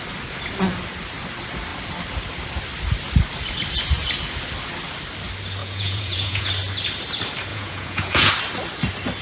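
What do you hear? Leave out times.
Biting flies (horse flies and deer flies) buzzing around.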